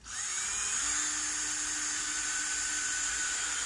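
Cordless drill running under load into a wooden floor-frame joist, starting just after the beginning. Its whine rises briefly as the motor spins up, then holds steady.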